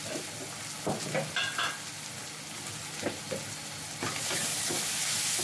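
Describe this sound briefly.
Sliced onions sizzling in hot oil in a steel kadai, with a few clinks and scrapes of a spoon stirring them against the pan.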